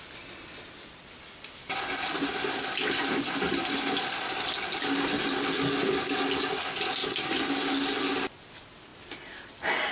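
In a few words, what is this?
sink tap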